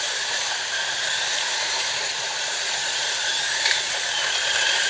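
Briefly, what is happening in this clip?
Scalextric slot cars racing round the track, their small electric motors giving a steady whine that rises and falls in pitch as they speed up and slow down.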